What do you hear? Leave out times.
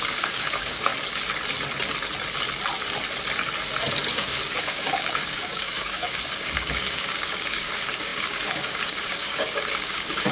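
Dove pieces frying in oil in a pot: a steady sizzle throughout.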